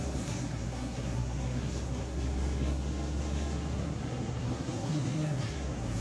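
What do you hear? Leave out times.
VDL DB300 double-decker bus engine pulling hard, heard from inside the saloon.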